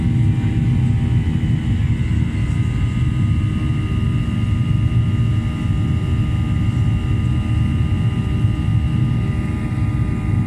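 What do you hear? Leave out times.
Boeing 737-800's CFM56-7B turbofan engines heard inside the passenger cabin during the climb.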